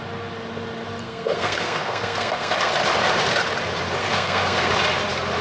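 Excavator breaking apart a small wooden building: wood cracking and splintering in a crunching, crackling stretch that starts about one and a half seconds in, with one sharp crack soon after. The excavator's engine runs steadily underneath.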